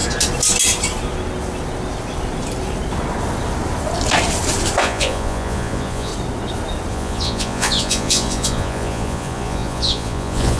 Sound effects > Animals
Finches and Robins moving about on a tin roof in a suburban backyard at Sunrise on an overcast winters day.